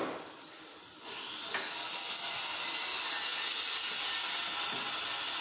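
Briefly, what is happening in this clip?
Arc welding on steel tubing.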